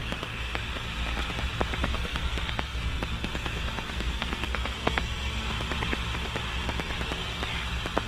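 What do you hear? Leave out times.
Piper Navajo's twin piston engines heard from inside the cockpit, a steady low drone while the aircraft taxis, with a few light clicks now and then.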